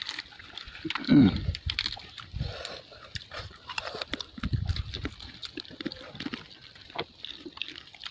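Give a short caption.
Close-up eating sounds: wet chewing, lip-smacking and crunching as people eat grilled chicken and rice with their hands, in an irregular run of short smacks and clicks.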